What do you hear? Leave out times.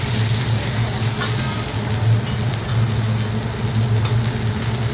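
Food sizzling on a teppanyaki iron griddle, a steady frying hiss with scattered light clicks, over a steady low hum.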